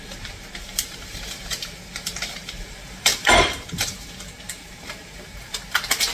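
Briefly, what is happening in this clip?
Scattered small clicks, rustles and crinkles of spice sachets being snipped open with scissors and handled over a cooking pot. There are three louder sharp knocks.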